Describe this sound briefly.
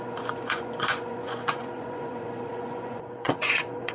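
Kitchen knife cutting vegetables on a wooden cutting board.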